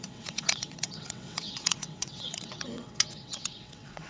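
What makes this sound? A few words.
Lego bricks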